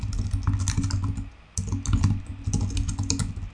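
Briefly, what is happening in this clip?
Typing on a computer keyboard: fast runs of keystrokes.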